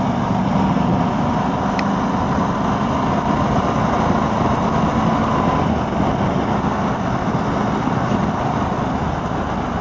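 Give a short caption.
Motorcycle engine running at a steady cruise.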